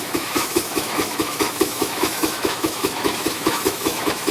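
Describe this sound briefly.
Steam traction engine running under steam.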